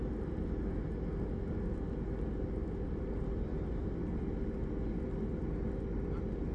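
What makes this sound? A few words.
machinery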